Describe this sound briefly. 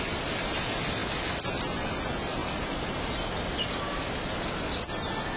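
Outdoor nature ambience.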